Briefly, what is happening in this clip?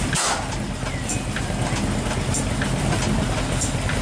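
Large horizontal stationary engine with a big flywheel running steadily.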